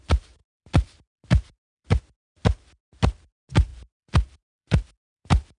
Beating Chest Whilst Wearing Suit
Recording of me beating my chest whilst wearing a suit.
Mid frequency fabric rustle, low-mid frequency and bass thuds.
Recorded with an Aston Origin condenser microphone.
Corrective Eq performed.
chest, thud, wearing-suit, hitting, beat, rustle, rustling, thudding, hit, fabric, suit, beating